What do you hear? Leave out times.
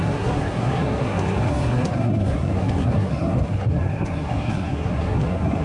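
Steady running rumble of an InterCity 225 passenger coach at speed, heard inside the saloon: wheels rolling on the rails, with a few sharp clicks and knocks.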